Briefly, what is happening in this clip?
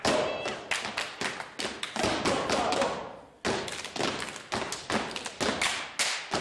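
Step team stepping in unison: rapid rhythmic stomps of dress shoes on the stage with hand claps.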